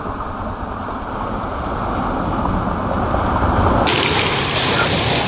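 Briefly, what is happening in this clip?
Small waves breaking on a pebble shore with wind on the microphone.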